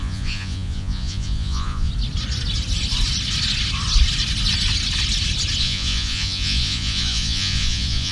Unnamed Road, Прикубанский, Республика Адыгея, Россия - Kuban river
Forest "Red Kut", border of Krasnodar and the Republic of Adygea
Южный федеральный округ, Россия, 4 November 2020